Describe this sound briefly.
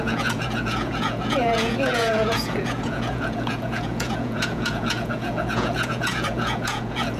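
Wire whisk clicking and scraping against a metal saucepan as a milk-and-flour slurry is stirred into hot broth to make gravy.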